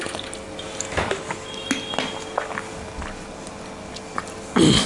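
A pause in close-miked narration: a few faint mouth clicks, then one short, loud breath into the microphone just before five seconds in.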